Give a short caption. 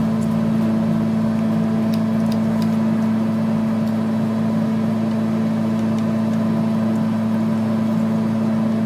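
Steady machine hum with a constant low drone.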